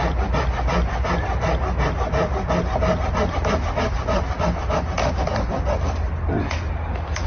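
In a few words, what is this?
hand saw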